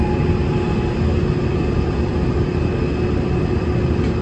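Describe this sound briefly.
Gwangju Metro Line 1 electric train running between stations, heard inside the passenger car.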